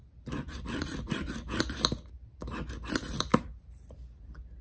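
Scratch-off lottery ticket being scraped with a plastic scratcher tool, in two runs of rapid back-and-forth strokes. The first run lasts under two seconds and the second about a second; the scraping stops a little before the end.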